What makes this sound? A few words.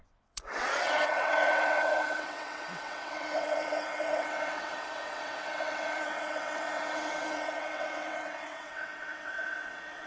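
hot-air dryer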